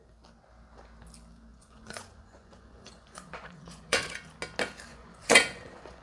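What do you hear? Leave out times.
Close-miked chewing and crunching of fried potato fries, crisp outside and soft inside, with small mouth clicks.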